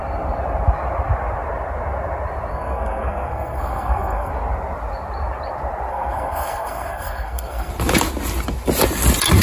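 Car running and moving slowly along a waterlogged, muddy dirt track, a steady engine and tyre noise. Near the end, a run of sharp knocks and clatter as gear is handled.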